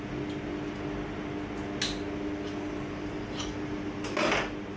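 Kitchenware being handled at a kitchen counter: a light knock about two seconds in, then a louder clatter near the end, over a steady low hum.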